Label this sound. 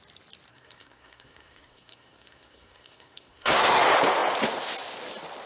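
gunshot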